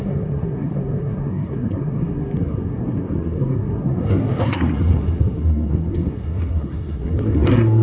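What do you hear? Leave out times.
Car interior road noise: a steady low rumble of tyres and engine while driving on a paved road, the engine note shifting now and then.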